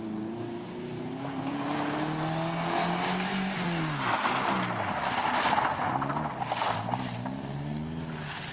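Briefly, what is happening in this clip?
Subaru Impreza rally car's flat-four engine revving hard, its pitch climbing and dropping repeatedly as it accelerates and shifts, with loose gravel spraying from the tyres as it slides through a corner.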